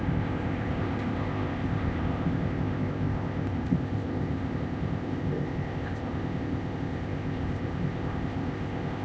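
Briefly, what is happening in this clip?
Lille metro VAL train running at steady speed, heard from inside the car: rubber-tyre rolling noise and a low rumble, with faint steady motor tones over it.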